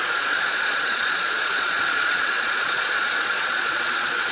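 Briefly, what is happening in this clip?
Angle grinder fitted with a 7-inch diamond-tipped masonry blade cutting through the concrete fill of a steel Lally column close to the floor.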